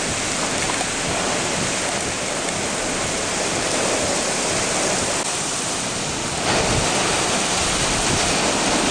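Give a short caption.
Heavy wind-driven rain and high winds from a severe thunderstorm squall line, a steady loud rush of rain on pavement.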